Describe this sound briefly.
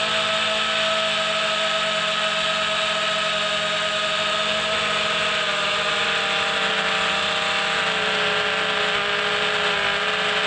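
Electric motors and propellers of a small remote-controlled aircraft running steadily in flight, heard from on board.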